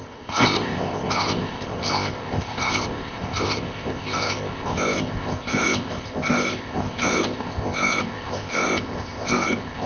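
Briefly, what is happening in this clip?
Metal striking metal in a crankshaft workshop: a few separate ringing clinks.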